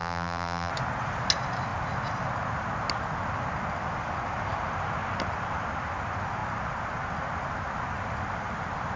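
A vehicle engine idling: a steady low rumble and hiss, with a couple of faint clicks about one and three seconds in.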